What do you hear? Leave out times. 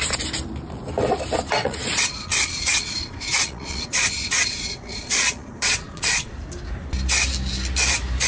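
Aerosol spray paint can spraying: one long even hiss.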